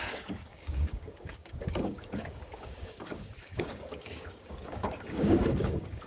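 Wind buffeting the microphone and water running along the hull of a Drascombe Lugger under sail, with scattered knocks and clunks as the centreboard is hauled up; the loudest clunk comes near the end.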